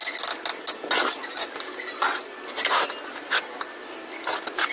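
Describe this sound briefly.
Bricklaying with a steel trowel: mortar scooped and scraped from a tub and spread on hollow clay bricks, with irregular clusters of sharp scrapes, clinks and taps.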